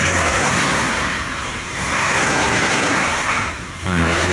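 Small waves washing onto a shell-and-gravel beach, the wash swelling and fading twice.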